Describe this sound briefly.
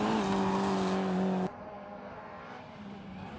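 Mitsubishi Lancer Evolution rally car's engine running hard as it slides past on loose gravel.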